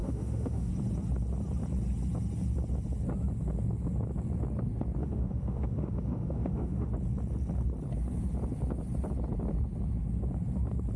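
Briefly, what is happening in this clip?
Wind rushing over the microphone of a road bike riding at speed: a steady low rumble.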